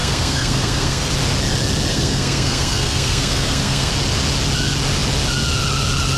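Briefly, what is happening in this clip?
Kodiak single-engine turboprop aircraft in cruise flight: a steady, loud propeller and engine drone with a low hum, under heavy rushing airflow noise on the outside-mounted microphone.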